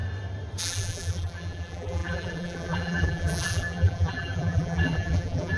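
Diesel locomotive of a passenger train passing close by, its engine a steady low rumble. Wheels knock sharply at intervals, and two short bursts of hiss come about a second in and again about three and a half seconds in.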